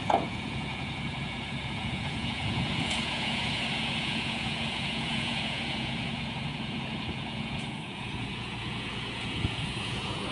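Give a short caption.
Heavy dump truck's diesel engine running steadily while it drives the hydraulic hoist that raises the tipper bed.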